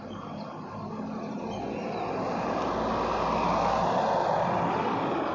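A vehicle passing by on the road, its engine and tyre noise swelling to a peak about three and a half seconds in and then fading away.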